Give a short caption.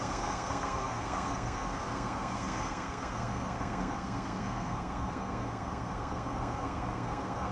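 Subway train running through the station: a steady rumble with faint high wheel squeals now and then.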